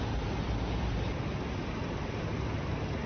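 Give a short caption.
A steady low rumble.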